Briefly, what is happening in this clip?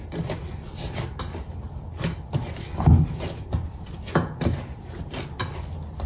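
Dough being kneaded and shaped by hand.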